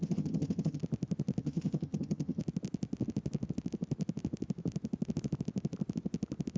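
Boots and trekking poles crunching and clattering over loose rocks, a fast, steady run of many crunches a second.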